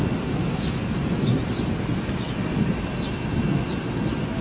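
Distant thunder rumbling low and steady, with short high chirps of a bird repeating faintly about every half second.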